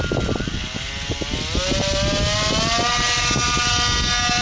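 Radio-controlled model autogyro's motor and propeller whining, rising in pitch as it is throttled up at the hand launch and then holding a steady pitch as the model climbs away.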